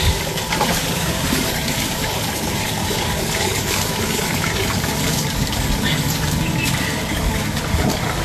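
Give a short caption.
Water running and splashing steadily onto a wet dog's coat and a tiled floor during a bath, with a steady hum underneath.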